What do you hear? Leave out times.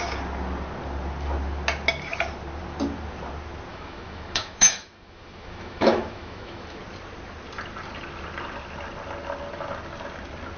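Stainless-steel vessels and a mesh strainer clinking and knocking against each other several times.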